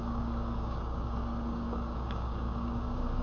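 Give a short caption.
Mercedes-Benz Citaro C2 city bus engine idling steadily while the bus stands still.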